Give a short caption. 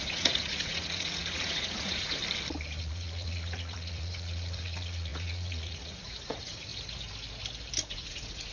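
Slabs of pork belly slow-frying in oil on low heat for the first frying stage, sizzling with fine crackles.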